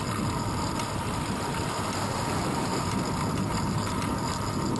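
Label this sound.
wind noise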